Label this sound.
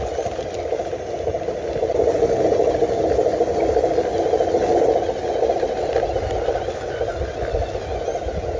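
RC truck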